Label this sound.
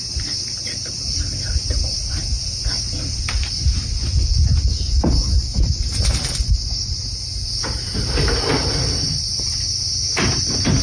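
footsteps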